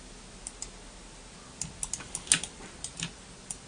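Scattered clicks of a computer keyboard and mouse, about a dozen irregular taps, the loudest about two and a half seconds in.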